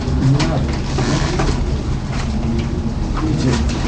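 A low, murmured voice, hummed or cooing-like, over steady room noise.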